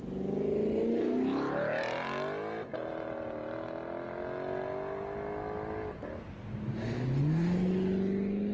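A car engine accelerating hard up through the gears. The pitch climbs steadily in each gear, with upshifts about two and a half and about six and a half seconds in.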